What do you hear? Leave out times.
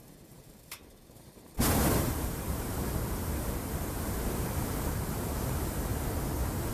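Hot air balloon's propane burner firing in one long blast.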